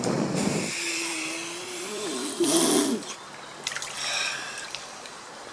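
A man wading waist-deep in lake water breathes out heavily, then lets out a drawn-out groan that wavers and ends in a loud gasp about two and a half seconds in. Water sloshes and splashes around him afterwards.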